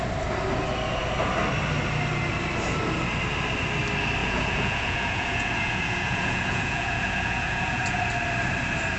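Taipei Metro C371 train heard from inside the passenger car while running: a steady rumble of wheels on rail with a high motor whine that rises slightly about half a second in and then holds.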